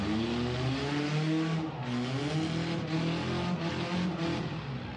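Demolition derby car engines revving hard, their pitch climbing and dropping again and again as the cars accelerate and ram one another.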